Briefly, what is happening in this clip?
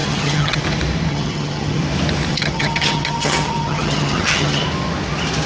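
Automated flatbread bakery machinery, a rotary oven and dough sheeter, running with a steady low hum, broken by scattered clicks and knocks of metal and bread being handled.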